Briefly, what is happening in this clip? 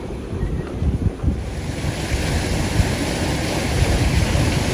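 Wind blowing outdoors.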